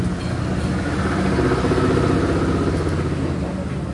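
A steady engine rumble that grows louder about a second in and eases off again near the end.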